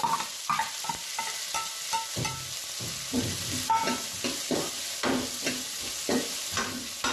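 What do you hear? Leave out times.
Chopped onion going into hot ghee in a metal kadhai.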